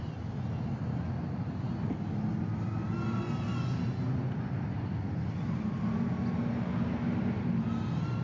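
BETAFPV Air75 tiny whoop's small brushless motors whining, the pitch wavering up and down with the throttle, over a steady low rush of wind and road traffic.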